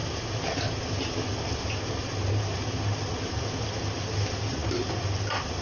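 Sausage slices and spices frying in oil in a pot, a faint steady sizzle over a low hum, with a few small clicks, the sharpest about five and a half seconds in.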